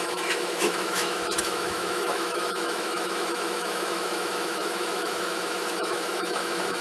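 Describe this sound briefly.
Steady machine noise with a faint constant hum.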